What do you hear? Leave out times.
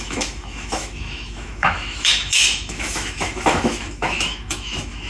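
Small wooden toy pieces clacking and knocking as a toddler handles them: irregular clicks.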